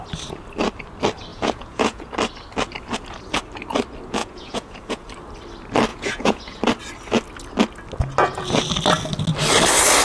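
Crunchy chewing of kkakdugi (cubed radish kimchi) close to the microphone, about two to three crunches a second. Near the end comes a louder, longer hissing rush.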